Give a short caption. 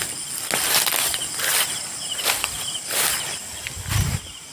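Footsteps and rustling through dry grass and leaves at night, an irregular run of crackles and soft thuds.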